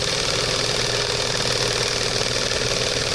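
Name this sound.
sewing machine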